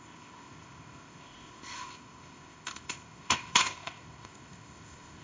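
Small sharp clicks and taps of plastic pens being handled and capped, as a fountain pen is put away and a felt-tip artist pen is taken up. A soft scrape comes first, then the loudest pair of clicks just past halfway, then one lighter click near the end.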